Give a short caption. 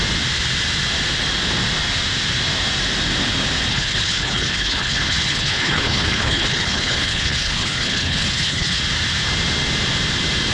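3-inch cinewhoop drone's motors and propellers, heard through the GoPro mounted on it: a steady high-pitched whine over a rush of air, the pitch shifting only slightly as the throttle changes.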